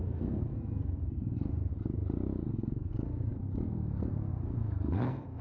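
Boom Vader 125cc single-cylinder mini bike engine pulling away through an unbaffled Akrapovič-style aftermarket exhaust, the revs rising and dropping several times as it gets under way.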